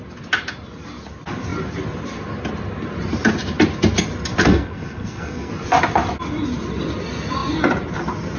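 Plastic arch-liner clips being prised out with a trim clip removal tool: a scattering of sharp plastic clicks and snaps, clustered around the middle. The loudest comes about four and a half seconds in.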